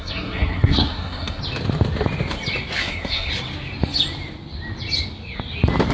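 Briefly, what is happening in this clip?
Small birds chirping over and over in short falling chirps.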